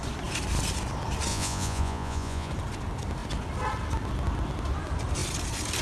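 Handheld POS terminal's built-in thermal receipt printer feeding out a receipt in short spurts of whirring, with a brief tone about three and a half seconds in.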